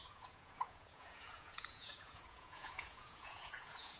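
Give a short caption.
A steady high-pitched insect drone.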